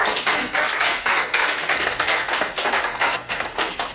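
A small audience applauding, a dense patter of hand claps that thins out and dies away near the end.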